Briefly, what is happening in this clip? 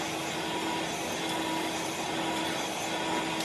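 Workshop machinery running steadily: an even mechanical noise with a constant hum and no knocks or changes.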